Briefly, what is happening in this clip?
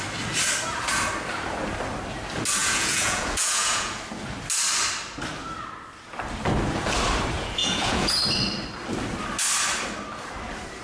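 Sabre bout.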